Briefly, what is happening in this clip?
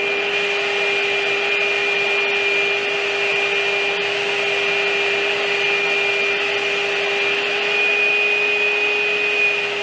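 Gravity-feed spray gun spraying finish, a steady hiss of air with a steady high whine running under it.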